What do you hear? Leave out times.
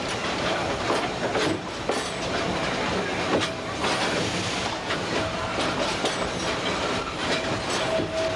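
Steam train running on the rails: a steady rumble with many quick wheel clicks and a faint squeal of the wheels.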